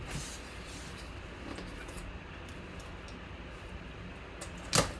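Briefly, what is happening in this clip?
Cardboard photo box being opened and handled.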